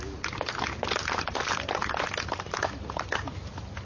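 A small gallery of spectators clapping after a tee shot: scattered individual claps that thicken around the middle and die away about three and a half seconds in.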